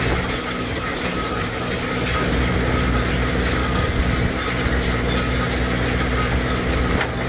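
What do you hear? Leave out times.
Fiat 640 tractor's four-cylinder diesel engine running steadily under load, driving a Galligani 4500 square baler through its PTO as the baler picks up and packs hay, with faint, regular clicking from the machinery.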